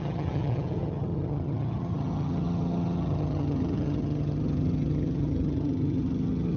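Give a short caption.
Distant lawn mower engine running steadily, its drone swelling and easing a little, mixed with the steady whir of an electric fan.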